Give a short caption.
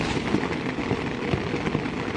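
Heavy rain falling on a tent's fabric, heard from inside the tent: a steady, dense crackling patter.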